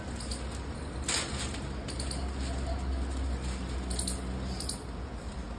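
Large paper kite being handled and set down, its thin paper crinkling, with one sharper crackle about a second in, over a low steady rumble.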